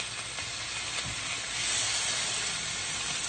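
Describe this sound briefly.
Chicken pieces frying in hot oil in a pan: a steady sizzle that starts abruptly as the chicken goes in, swelling louder a few times as the pan is stirred or more pieces are added.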